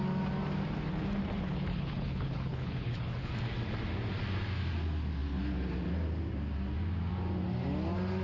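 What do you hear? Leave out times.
Enduro race car's engine running hard under load, heard from inside the cabin.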